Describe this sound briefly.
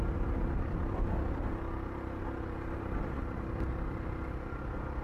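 Motorcycle engine under way.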